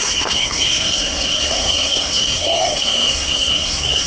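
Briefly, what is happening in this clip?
Steady, pulsing insect chorus of crickets or cicadas.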